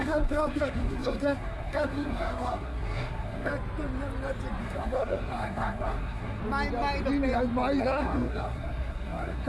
government dispatched police to deal with students, Students sit-in protest, Students do not have any weapons, tools, Occupied Executive Yuan
Riot police in violent protests expelled students, All people with a strong jet of water rushed, Riot police used tear gas to attack people and students
Binaural recordings, Sony PCM D100 + Soundman OKM II
Section, Zhōngxiào West Rd, 41號米迪卡數位有限公司, 24 March 2014, 04:45